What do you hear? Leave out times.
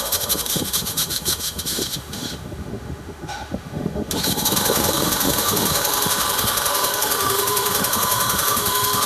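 Small EZYLIF benchtop bandsaw running with no workpiece.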